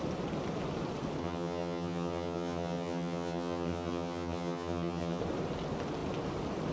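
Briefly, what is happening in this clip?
Steady, even rushing noise with a low rumble beneath it, unchanging throughout.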